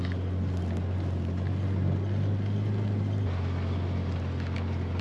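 Side-by-side UTV engine running steadily as it drives along a dirt track, with faint small ticks from the ride. The engine note eases slightly about halfway through.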